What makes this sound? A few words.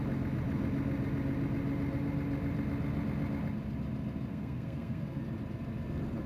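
bus engine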